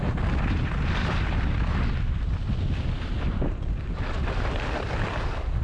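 Wind buffeting the microphone of a camera worn by a skier moving downhill, a loud steady rumble, with the hiss and scrape of skis on packed snow that swells about half a second in.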